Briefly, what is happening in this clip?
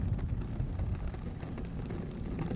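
Wind buffeting the microphone of a camera carried aloft on a parasail, a steady low rumble.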